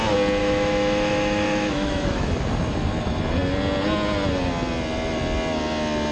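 Yamaha R1's crossplane inline-four engine on the overrun under hard braking from top speed, shifting down from fifth to second gear. Its note drops in pitch just after the start and again about two seconds in, rises briefly around four seconds in, then falls slowly as the speed comes down, over a steady rush of wind.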